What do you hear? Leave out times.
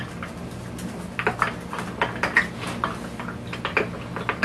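Close-up eating sounds: irregular small clicks and smacks of chewing and of utensils against a bowl, a few sharper knocks among them, over a low steady hum.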